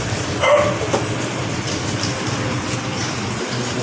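A single short dog bark less than a second in, over a steady low engine hum.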